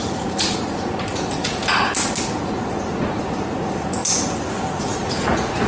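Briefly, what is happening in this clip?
Moluccan cockatoo chewing a pine cone: scattered sharp cracks and crunches from his beak, about half a dozen irregular snaps.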